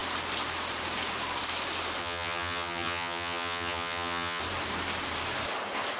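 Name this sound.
rain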